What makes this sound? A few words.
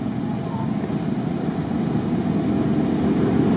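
vehicle engine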